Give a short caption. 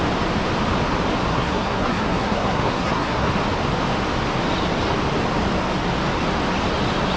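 Steady, even rush of stormwater pouring out of drainage culvert pipes after hard rain.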